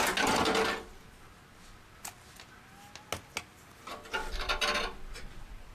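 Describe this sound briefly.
Metal skid plate scraping and clanking against the truck's underbody as it is worked free and lowered down, in three rattling bursts with a couple of sharp knocks between them.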